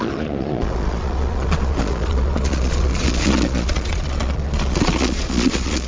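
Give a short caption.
Seawater sloshing and washing over reef rocks, with knocks and clicks of gear being handled.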